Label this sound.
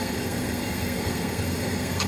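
wrench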